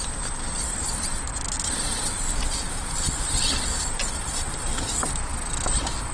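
Axial Capra UTB18 1/18-scale RC rock crawler driving slowly over rocks, its electric motor giving a high, thin whine that swells and fades with the throttle. Scattered sharp clicks and ticks come from its tyres and chassis against the rocks.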